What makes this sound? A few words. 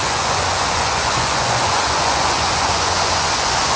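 rustling leaves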